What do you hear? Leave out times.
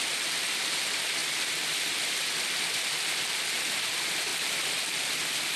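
Small waterfall pouring down a layered rock face: a steady rush of splashing water.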